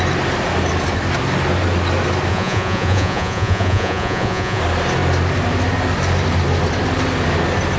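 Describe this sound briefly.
Off-road 4x4 truck's engine running with a steady low drone as the truck drives a rough dirt trail, heard from inside the cab.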